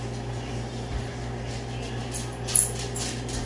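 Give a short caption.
Steady low hum of a kitchen.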